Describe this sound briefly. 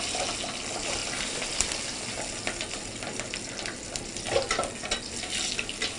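Floured partridge sizzling as it browns in hot olive oil in a small pan, a steady hiss full of fine crackles and pops, with a couple of sharp clicks.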